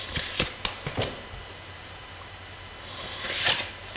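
Tarot cards being handled on a cloth-covered table: a few light taps and snaps in the first second or so, then a short papery swish of cards near the end.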